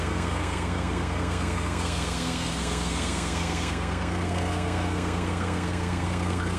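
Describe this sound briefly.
Blockbuster firewood processor running steadily while splitting softwood, its engine and hydraulics giving a constant hum.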